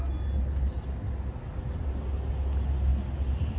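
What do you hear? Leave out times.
Outdoor street ambience dominated by a low rumble that drops out and returns a few times, with no single clear event.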